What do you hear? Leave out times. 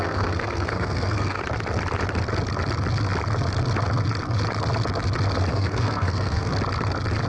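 Steady rushing and rumbling noise from a bike-mounted camera riding over a rough concrete road: wind on the microphone and the road and tyres, with a constant low hum underneath.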